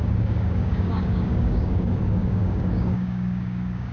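Steady in-cabin road noise from a car cruising on a highway: a low rumble of engine and tyres with a constant hum. The rumble thins and drops slightly about three seconds in.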